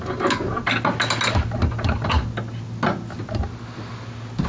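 Irregular metallic clicks and clinks of a socket wrench fitted with a stripped-bolt remover, working a stripped sway-bar end-link bolt loose. A run of quick clicks comes about one to two and a half seconds in, with a few more knocks near the end.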